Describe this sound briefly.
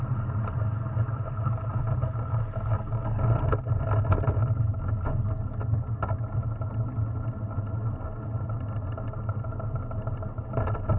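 Drift trike rolling fast down an asphalt road: a steady rumble and hum from the wheels on the tarmac.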